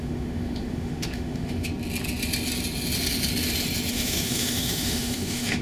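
Carpet knife blade drawn along a straight edge, slicing through a paper-covered foam wing: a steady scratchy cutting sound from about two seconds in until nearly six seconds, with a couple of light ticks.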